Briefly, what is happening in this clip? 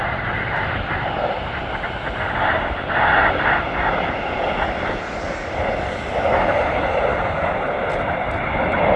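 An airplane's engine noise, swelling and fading as it passes.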